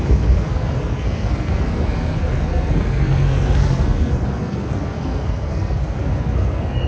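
Busy city street on a wet evening: a steady hiss of traffic and tyres on wet road, with people's voices mixed in.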